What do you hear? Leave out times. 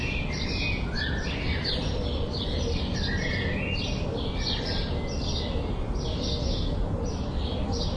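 Forest birds chirping and calling: a dense run of quick high chirps throughout, with short swooping calls mixed in, over a steady low background rush.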